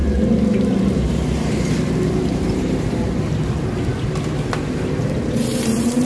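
A motorbike engine idling close by, a steady low hum. Near the end a loud sizzling hiss starts suddenly: batter hitting a hot bánh xèo pan.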